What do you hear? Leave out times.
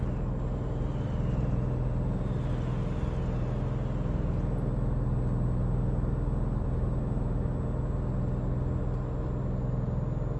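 A motor vehicle's engine running steadily while on the road.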